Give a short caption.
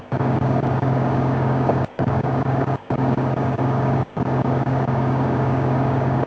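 Safari vehicle's engine idling steadily.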